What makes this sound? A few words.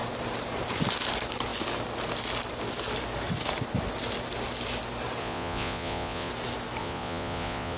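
cricket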